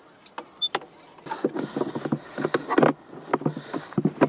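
A few sharp clicks from the screwdriver and loose screws, then the electric scooter's plastic battery box scraping and creaking against the frame as it is worked up and out of the seat compartment.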